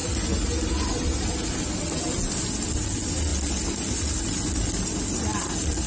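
Chicken curry masala frying in a metal pot over a wood fire: a steady, even sizzle.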